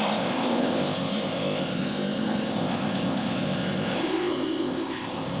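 DJI Phantom FC40 quadcopter's motors and propellers whining, with its pitch wavering up and down a little as the rotors change speed.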